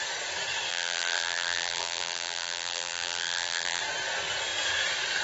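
Scalextric slot cars running around a plastic track: a steady, faint electric-motor whine that rises and falls slightly in pitch as the cars speed up and slow down.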